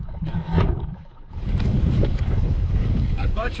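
Water sloshing and knocking around a camera at the sea surface, then from about one and a half seconds in, a steady low rumble of wind buffeting the microphone above the water.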